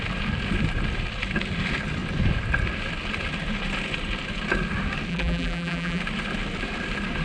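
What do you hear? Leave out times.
Bicycle riding over a rough dirt and stone trail: continuous crunching and rattling with scattered knocks.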